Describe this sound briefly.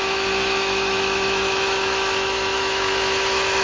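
Post-hole auger drilling fence-post holes.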